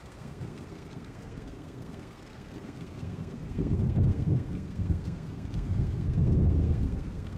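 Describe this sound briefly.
Steady rain hiss with low rumbles of thunder rolling in and fading.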